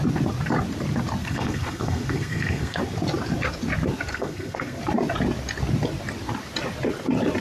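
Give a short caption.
Pigs eating from a concrete trough: irregular chewing and chomping with sharp smacks.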